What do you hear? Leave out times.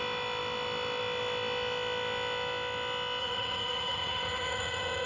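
Electric hydraulic pump of a Moritz 12-foot dump trailer running with a steady whine as it powers the raised dump bed back down.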